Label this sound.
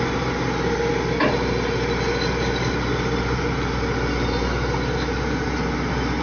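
combine harvester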